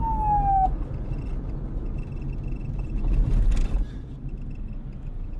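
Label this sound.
police siren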